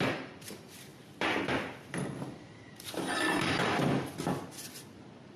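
Steel bars and hammers set down and shifted on a steel workbench, clanking and clattering with a metallic ring: a sharp clank at the start, another about a second in, then a longer run of clatter near the end.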